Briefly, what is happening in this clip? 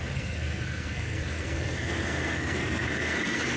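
Brand-new engine of a Ford pickup idling, with a steady high whine over the low hum that the owner wonders is just the engine fan; it hardly changes with engine speed.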